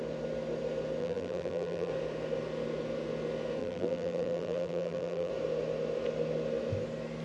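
Mini fridge compressor running on a 750-watt modified sine wave inverter, together with a noisy cooling fan: a steady hum with a light whir. The compressor has started under the inverter's load.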